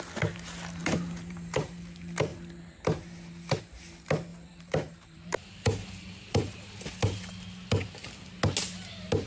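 A large knife chopping into the base of a bamboo shoot: a steady run of sharp blows, roughly one every two-thirds of a second, about fifteen in all.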